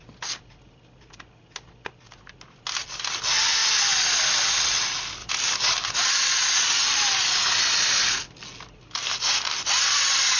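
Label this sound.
wind-up toy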